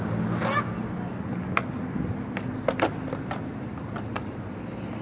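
Skateboard wheels rolling on concrete, with several sharp clacks of the board during a hospital flip attempt, the loudest about three seconds in.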